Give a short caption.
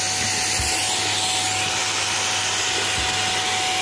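Vacuum cleaner running steadily with a dusting-brush attachment on its wand: a loud rush of air with a thin steady whine and a low hum underneath, the rush swelling and dipping a little.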